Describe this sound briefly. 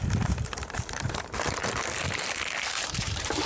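Plastic bag crinkling as ground tiger nuts are poured and shaken out of it into a filter cup.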